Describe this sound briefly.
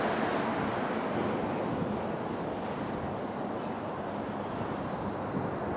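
Wind buffeting the microphone.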